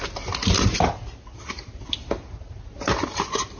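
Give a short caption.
First-aid supplies in small packets being handled: a few short rustles and clicks of packaging.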